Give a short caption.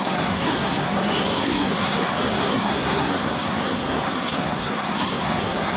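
Outdoor insect chorus: a steady, high-pitched shrill of insects at several pitches, over a steady background noise.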